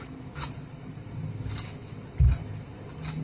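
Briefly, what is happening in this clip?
Kitchen knife slicing the rind off a whole pineapple on a cutting board.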